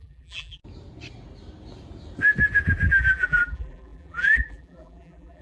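A person whistling: a long whistled note, falling slightly and pulsing rapidly, comes about two seconds in. It is followed near the end by a short upward whistle.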